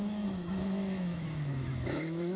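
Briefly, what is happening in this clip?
Rally car engines revving hard through a hairpin. The engine note climbs and drops again and again as the cars brake, change gear and accelerate out of the corner.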